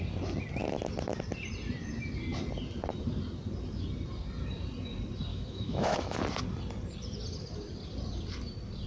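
Outdoor background noise with faint bird chirps, and short scuffing knocks about half a second in and again about five and a half seconds in.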